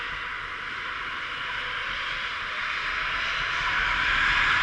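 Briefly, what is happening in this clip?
Airbus A380-861's four Engine Alliance GP7200 turbofan engines at takeoff thrust on the takeoff roll.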